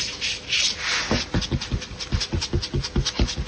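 Foam ink-blending tool dabbed quickly on paper, faint soft pats at about five to six a second that begin about a second in.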